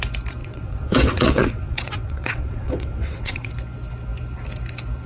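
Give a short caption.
Scissors cutting through tape-covered paper.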